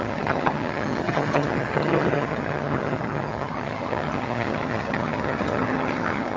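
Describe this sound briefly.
Mountain bike rolling down a dirt trail: knobby tyres on dirt and gravel, with small knocks and rattles from the bike, and wind buffeting the action camera's microphone.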